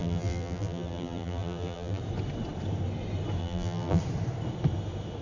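Road noise heard inside a moving car: a steady low engine and tyre rumble on a wet road, with two short light knocks in the second half.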